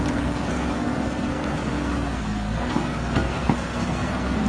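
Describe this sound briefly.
Caterpillar E120B hydraulic excavator's diesel engine running steadily as the machine works.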